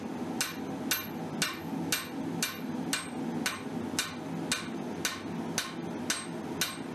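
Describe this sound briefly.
Hand hammer striking a red-hot steel tomahawk blade on an anvil, drawing it out to a taper with the hammer face.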